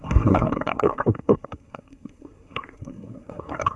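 Underwater gurgling and bubbling as the camera goes under with a diving spearfisher, strongest in the first second and a half, followed by scattered short clicks in the water.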